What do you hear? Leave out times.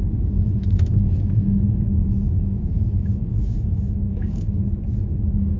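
Steady low rumble of a car's engine and tyres, heard from inside the cabin while driving slowly along a paved road.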